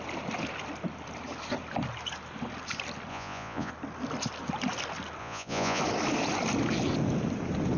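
Sea water lapping and slapping against a wooden sailing kayak's hull, with small knocks and wind on the microphone. About five and a half seconds in, a loud rush of splashing water starts abruptly as a person slides off the deck into the sea, and churning water continues after.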